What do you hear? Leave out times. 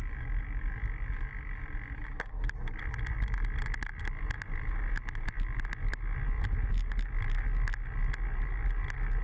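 Wind buffeting the microphone of a camera riding on a moving bicycle, over the rumble and crunch of bicycle tyres rolling on a gravel road, with frequent small clicks and rattles from the bumps.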